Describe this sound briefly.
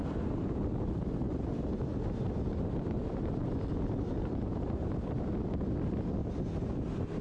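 Motorcycle engine at speed on a race track, under heavy wind noise on the microphone.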